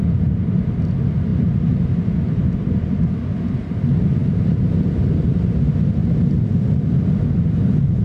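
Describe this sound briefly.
Steady low rumble of wind buffeting an outdoor nest-camera microphone.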